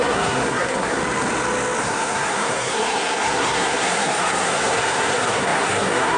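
SA136 diesel railbus (szynobus) running under power as it pulls away along the platform, a steady engine hum with a whine above it, the pitch drifting a little lower in the second half.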